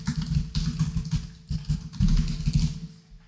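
Typing on a computer keyboard: quick, irregular keystrokes that stop about three seconds in, followed by a single click near the end.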